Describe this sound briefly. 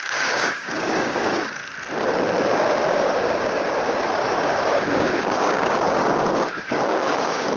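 Wind rushing over a helmet camera's microphone under an open parachute canopy.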